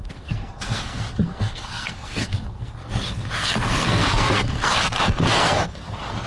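Irregular scraping and crunching of sand and gravel from digging and sifting. The strokes come sparsely at first, then denser and louder from about three seconds in.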